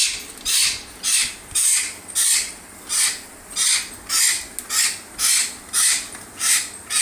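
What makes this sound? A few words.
myna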